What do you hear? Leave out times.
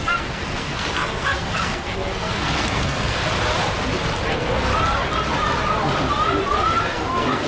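A man imitating a chicken.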